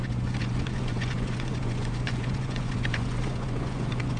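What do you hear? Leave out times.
Yamaha V-Star 1100's air-cooled V-twin engine running steadily under way, over a constant rush of wind and road noise.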